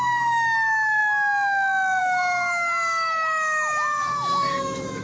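Fire engine sirens as the truck approaches. One long wail slides steadily down in pitch, while a second siren yelps over it at about two cycles a second. A heavy engine rumble rises near the end as the truck draws close.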